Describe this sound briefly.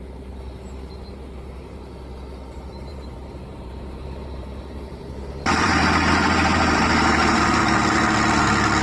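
Fendt Favorit 614 LSA tractor's diesel engine running under load while pushing a grading box of soil along a dirt road.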